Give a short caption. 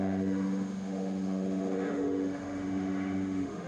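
Biplane's propeller engine droning overhead, its pitch shifting up and down several times and its loudness swelling and fading as it manoeuvres.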